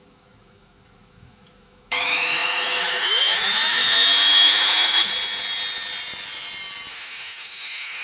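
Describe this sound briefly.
Handheld rotary tool with a thin cut-off disc cutting through a thin metal rod.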